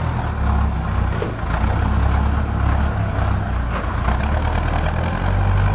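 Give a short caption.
Small tractor engine running steadily with a deep, even note.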